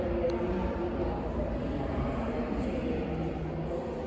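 Indistinct voices of people talking at a distance over a steady low hum, no single voice standing out.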